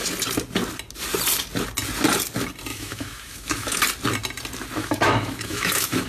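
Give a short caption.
Inflated slime covered in metal foil leaf being pressed and squeezed by hand: a dense, irregular run of crackling, popping and foil crinkling.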